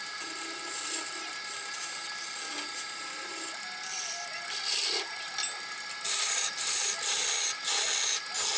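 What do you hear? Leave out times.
A turning tool cutting into a large wooden spindle spinning on a wood lathe: a hissing, scraping rasp of wood being peeled away.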